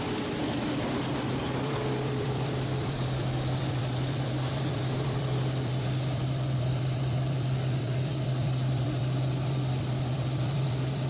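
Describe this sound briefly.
Case 2166 Axial-Flow combine running under load while harvesting corn: a steady, even machine noise.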